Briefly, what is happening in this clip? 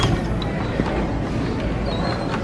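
Double stroller being pushed across a hard store floor, its wheels and frame creaking and clicking.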